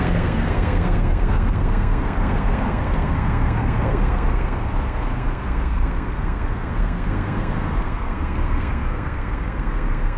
Under the bridge carrying the railway . There are traffic lights here and frequent trains above.
Mix Pre 6 II with 2 x Sennheiser MKH 8020s
England, United Kingdom